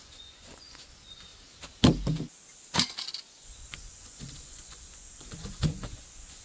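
A few sharp knocks and thuds, the loudest about two seconds in and another near the end, with smaller clicks between them, over a faint steady high-pitched hiss.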